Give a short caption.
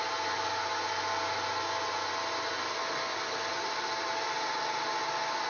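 A 9x20 benchtop CNC metal lathe running, its spindle turning steadily with an even mechanical whine.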